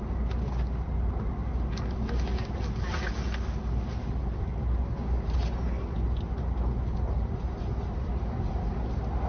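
Cabin of the Sunrise Seto sleeper train: a steady low rumble of the train running, with a few light clicks and a brief rustle about two and a half seconds in.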